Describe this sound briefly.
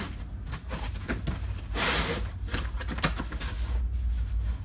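Corrugated cardboard handled, bent and folded around a lampshade: irregular rustles, crinkles and scrapes of the board, over a steady low hum.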